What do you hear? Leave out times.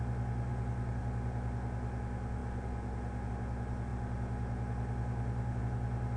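A steady low hum with a constant higher whine above it, unchanging throughout and with nothing else happening.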